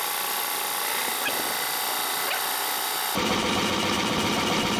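Homemade DC gear-motor piston air compressor running while it pumps air into a balloon: a steady whine with a couple of faint ticks, then about three and a half seconds in the sound jumps suddenly to a louder, rapidly pulsing run of the motor and piston.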